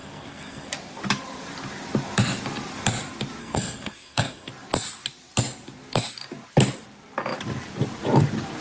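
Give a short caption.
Hand tools working on metal parts: dozens of irregular sharp knocks, taps and clicks.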